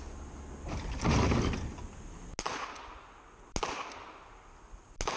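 Three shots from a Colt Python revolver, about a second to a second and a half apart, each with a short ringing echo. A duller bang comes about a second in, before the first of them.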